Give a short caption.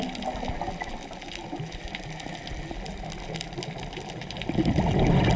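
Scuba diver's regulator exhaust bubbles heard underwater.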